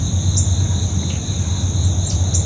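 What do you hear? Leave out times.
Chorus of crickets trilling steadily at a high pitch, with a low steady hum beneath.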